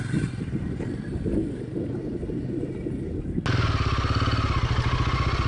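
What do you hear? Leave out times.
Motorcycle engine running under load as it is ridden over deep, loose sand, heard close up from on board.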